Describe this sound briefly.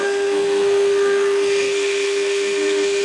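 Multi-spindle 4-axis CNC wood router running, its spindles giving a steady high whine while the cutters carve round wood blanks turning on the rotary axis.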